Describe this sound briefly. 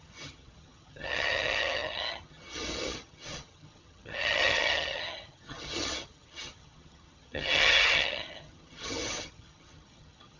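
A woman breathing in time with the leg kicks, in through the nose and out through the mouth.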